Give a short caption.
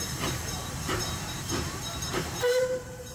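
Puffing Billy narrow-gauge steam locomotive chuffing as it pulls away.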